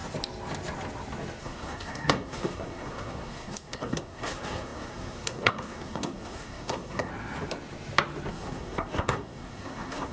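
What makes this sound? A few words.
computer parts handling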